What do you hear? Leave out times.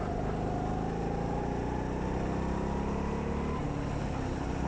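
Go-kart engine running under power, heard from the driver's seat.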